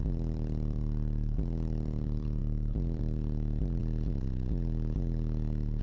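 Car audio subwoofer system playing a deep sustained bass tone at very high level inside the vehicle's cabin, its pitch shifting in small steps every second or so.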